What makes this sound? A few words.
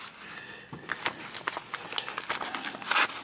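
mailer envelope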